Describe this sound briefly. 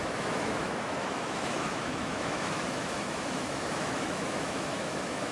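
Large typhoon surf breaking and washing up the beach as a steady, loud rush of noise that swells and eases with the sets.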